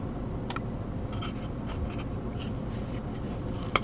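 Diamond painting coasters handled and shuffled against one another: faint rubbing with a few soft clicks and one sharper click near the end.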